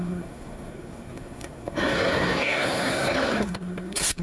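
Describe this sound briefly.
Metal lathe with a 1/8-inch part-off tool cutting a groove in a spinning knurled hammer handle.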